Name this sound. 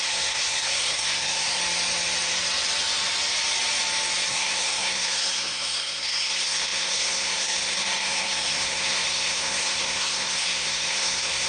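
grinder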